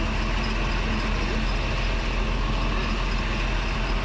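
Steady, loud street noise of vehicle engines running, with a constant low rumble and hum.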